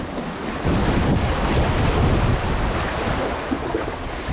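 Wind buffeting the microphone over sea waves washing and churning against concrete tetrapod blocks, getting louder about a second in.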